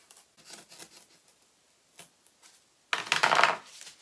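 A craft knife scraping faintly along a foam core board in a few short strokes. About three seconds in, a loud crackling snap of under a second as the board is bent up and breaks along the scored line.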